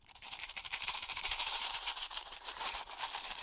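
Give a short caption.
A box of office pins being shaken and tipped.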